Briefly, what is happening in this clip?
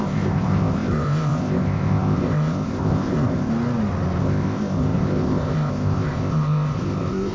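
Two 125 cc two-stroke Rotax Max kart engines running under throttle, their note rising and falling again and again through the bends.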